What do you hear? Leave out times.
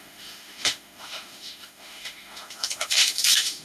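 An Upper Deck hockey card foil pack being torn open.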